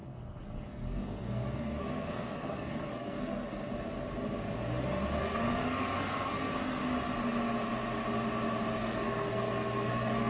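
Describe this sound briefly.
Mercury Grand Marquis's rebuilt 4.6-litre SOHC V8 running on a roller chassis dyno through its five-speed manual.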